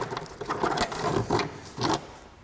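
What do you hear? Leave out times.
Hands-on work noise from removing the evap vent hose and its fittings: sharp clicks and knocks.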